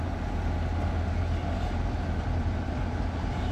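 Kubota rice combine harvester's diesel engine running steadily, a heavy low drone.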